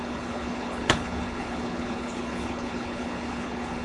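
A steady low machine hum with a constant tone, and one sharp click about a second in.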